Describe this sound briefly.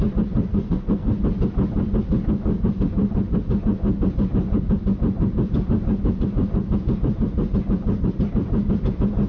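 GWR small Prairie 2-6-2 tank locomotive No. 5542 running along the line at speed: a rapid, even pulsing over a steady low hum.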